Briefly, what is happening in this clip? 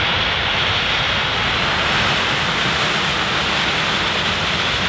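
Boeing 737-400's CFM56-3 turbofan jet engines on landing.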